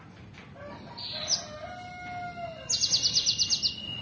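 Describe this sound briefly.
Cinereous tit (gelatik batu) singing.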